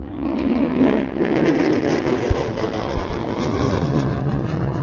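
Aircraft flying past, its engine noise swelling loud about half a second in and holding, with a slowly falling pitch and a crackle on top.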